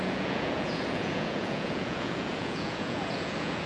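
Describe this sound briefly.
Steady city street ambience: a constant haze of traffic noise, with faint voices here and there.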